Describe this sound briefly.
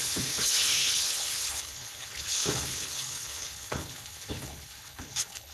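Blended tomatoes and spices sizzling in a frying pan while a wooden spoon stirs and scrapes through them, with a few knocks of the spoon against the pan.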